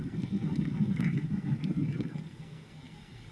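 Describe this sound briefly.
Scuba diver breathing through a regulator underwater.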